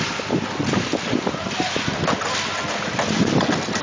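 A wheelbarrow rattling and crunching over a gravel path, with footsteps on the gravel: an irregular run of knocks and crunches, loudest a little after three seconds in. Wind buffets the microphone.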